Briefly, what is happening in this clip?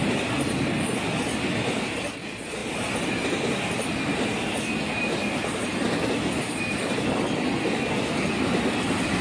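Double-stack intermodal container well cars of a Florida East Coast Railway freight train rolling past close by: a loud, steady rumble of steel wheels on the rails with clickety-clack and a faint high wheel squeal.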